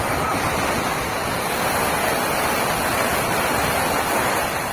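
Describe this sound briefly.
Fast, muddy floodwater rushing and churning in a steady, loud wash.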